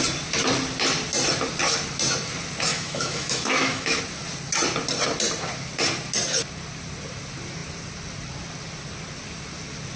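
Metal spoon stirring chopped tomatoes and onions in a frying pan, scraping and knocking against the pan about twice a second. The stirring stops about six and a half seconds in, leaving a faint steady hiss.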